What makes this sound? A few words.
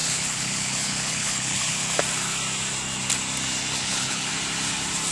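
insects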